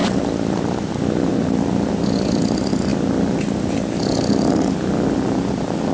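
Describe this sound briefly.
Kittens purring close up: a steady, very loud purr.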